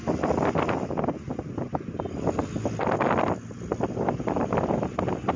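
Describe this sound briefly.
Road noise and wind buffeting the microphone of a moving vehicle on a highway, fluttering unevenly throughout.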